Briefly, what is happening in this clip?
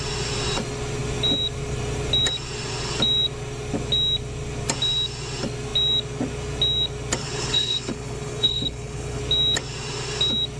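Hospital bedside patient monitor beeping with the heartbeat.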